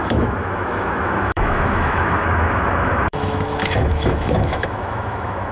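Hood release lever of a 2024 Ford Ranger being pulled in the footwell: a couple of plastic clicks at the start, then a cluster of clicks and a knock about four seconds in as the hood latch lets go. Steady outdoor background noise runs underneath.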